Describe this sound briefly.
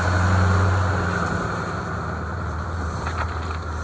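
A vehicle being driven.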